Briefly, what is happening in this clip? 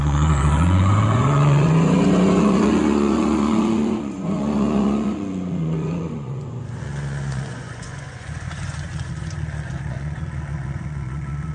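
Off-road 4x4 engines revving up and down as they drive through mud. Quick throttle blips come first.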